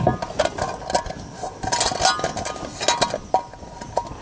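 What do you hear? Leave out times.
Metal camping pot being handled.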